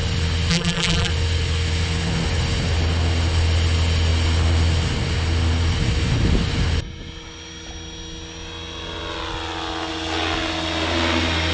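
Align T-Rex 500 XT electric RC helicopter in flight, its rotor blades and motor making a steady drone. The sound drops away sharply about six and a half seconds in, then builds back up over the next few seconds.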